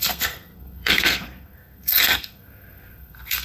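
Short bursts of handling noise from a torn-down small engine's parts being moved on the bench: a quick pair of scrapes or clicks, then two stronger ones about a second apart, and a faint one near the end.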